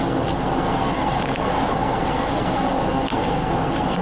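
Steady engine and drivetrain drone inside the cab of a four-wheel-drive vehicle driving slowly on a dirt track, with two short clicks about one and a half seconds in and again past three seconds.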